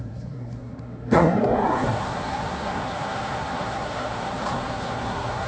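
Monarch NN5 heavy-duty engine lathe (30 HP spindle motor) switched on about a second in: a sudden surge with a brief rising whine as it comes up to speed, then a steady running hum with a high whine over it.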